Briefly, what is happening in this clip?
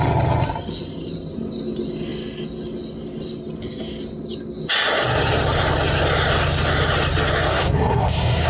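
Airbrush spraying paint, a steady hiss of air and paint over the low hum of its air compressor.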